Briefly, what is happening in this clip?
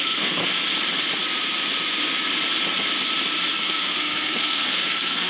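Bicycle riding noise picked up by a bike-mounted action camera.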